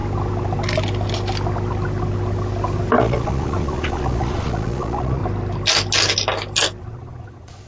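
Watercolour painting supplies handled on a hard desktop over a steady low hum. There is one sharp clink about two and a half seconds in, then a quick run of clicks and taps about five and a half seconds in. The hum fades out near the end.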